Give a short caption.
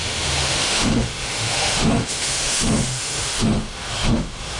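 LSWR M7 0-4-4 tank steam locomotive pulling away.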